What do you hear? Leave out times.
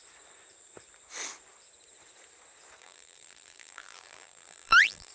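Insects shrilling steadily in a high, even tone.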